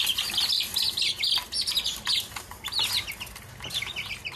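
Chicken chicks peeping as they feed: many short, high, falling cheeps in quick runs, with a few light taps.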